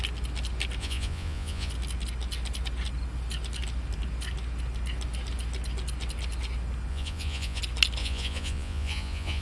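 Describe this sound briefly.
Gun cleaner squirted over a metal filter screen and its screw, dripping and pattering into a metal can, with small metal clicks and taps as the parts are turned and handled. A steady low hum runs underneath.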